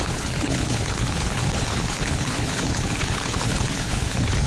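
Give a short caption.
Heavy, steady rain falling on an umbrella: a dense patter with many individual drops ticking sharply on the canopy.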